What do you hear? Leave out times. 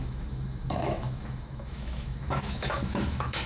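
Plastic food-processor bowl and kitchen utensils being handled: scattered knocks and clinks.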